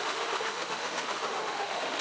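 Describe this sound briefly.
Bamboo train (norry) rolling along the rails.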